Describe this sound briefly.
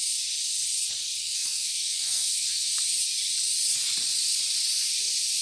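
A steady, high, hissing drone of insects in the vegetation around a rice field, with light rustles and ticks of leaves being brushed by hand.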